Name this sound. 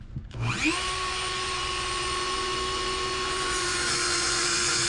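rotary tool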